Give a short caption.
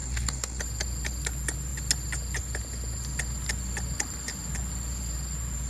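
Steady high-pitched insect buzz.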